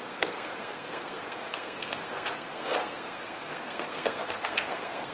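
Kitchen knife scraping along the side of a whole torpedo scad on a plastic cutting board: a series of short, faint scraping strokes as the fish is scaled.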